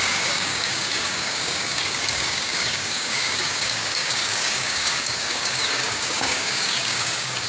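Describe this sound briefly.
Wind rustling through a bamboo grove in a steady hiss of leaves.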